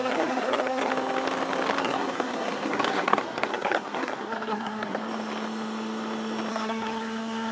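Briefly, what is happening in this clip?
1973 Datsun 240Z race car's inline-six engine under hard running, heard from inside the cockpit.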